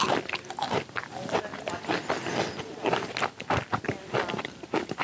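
A man chewing a raw madrone berry: faint, quick, irregular crunches and wet mouth clicks.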